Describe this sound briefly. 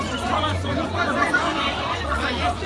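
Several people talking over one another in loose, overlapping chatter, with voices calling out now and then.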